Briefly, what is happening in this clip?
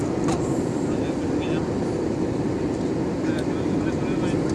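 Steady drone inside a jet airliner's cabin in flight: engine and airflow noise, with faint voices in the background.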